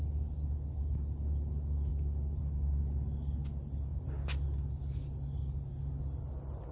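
Steady high-pitched chorus of singing insects over a low rumble on the microphone. The insect sound cuts off suddenly near the end, with short clicks about a second in and again about four seconds in.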